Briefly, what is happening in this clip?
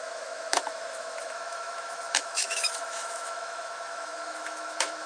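Ceramic dishes set down on a kitchen counter with a few light knocks and clicks, over a steady hum.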